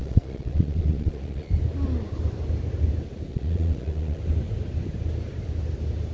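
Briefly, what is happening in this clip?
Wind buffeting the microphone: a low, steady rumble that swells and dips in gusts.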